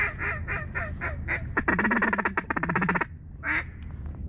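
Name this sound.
duck call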